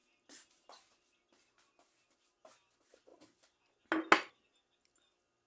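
Crockery clattering: two sharp clinks close together about three and a half seconds in, against a few soft, short eating sounds of hand and mouth at a table.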